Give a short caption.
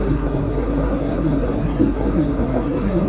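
Steady low mechanical hum.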